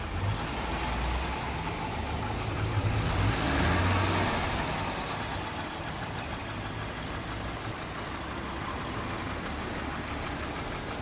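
2014 Jaguar XJL's 3.0-litre supercharged V6 running with the bonnet open, revved once up to a peak about four seconds in and easing back down, with a rapid ticking rattle under it that the owner suspects is a hydraulic lifter tick or a bad supercharger coupler. The engine sound drops away sharply near the end.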